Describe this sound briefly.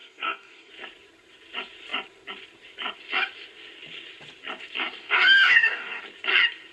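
Baboon calls.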